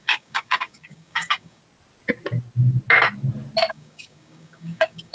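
Folded paper slips rustling and clicking against a glass jar as they are handled and mixed for a name draw: a faint string of short, irregular ticks and rustles.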